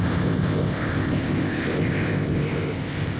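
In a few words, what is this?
motorcycles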